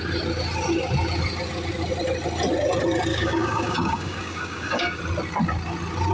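A JCB backhoe loader's diesel engine running steadily under load as the front loader works, with squeals and a few sharp clanks from the machine.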